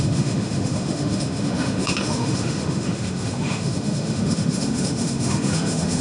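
Gloved hands pressing and smoothing sand packed in a steel casting flask, a soft rubbing and scraping over a steady low rumble. There are two sharp clicks, one at the start and one about one and a half seconds in.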